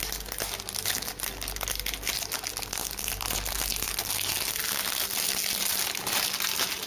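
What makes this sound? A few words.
plastic wrap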